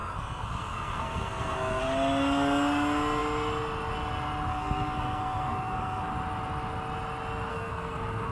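Electric motor and propeller of a Carbon-Z Yak radio-controlled plane whining as it flies past, growing louder and rising in pitch about two seconds in, then holding a steady tone as it fades away. Wind buffets the microphone throughout.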